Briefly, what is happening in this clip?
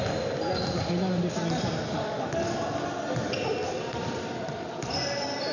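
Basketball game in a reverberant gymnasium: a ball bouncing on the hardwood floor and players calling out.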